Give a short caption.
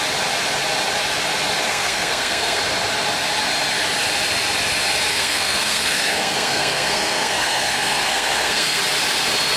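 Hand-held hair dryer running steadily with a high whine over the rush of air.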